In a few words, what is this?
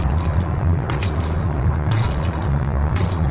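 keys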